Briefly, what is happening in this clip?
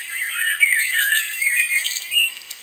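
Many small birds chirping and calling together in a dense chorus of quick, overlapping chirps.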